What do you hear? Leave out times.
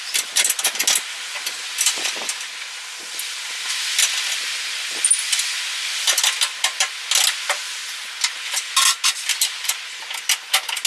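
Irregular metallic clinks and clicks of hand tools and hardware against a steel truck frame, sometimes in quick runs of several clicks.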